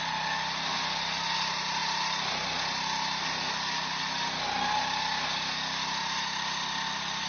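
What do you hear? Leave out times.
Small engine of a walk-behind meadow mower with a chain shredding system, running steadily as it cuts through grass and brambles, with a few brief knocks.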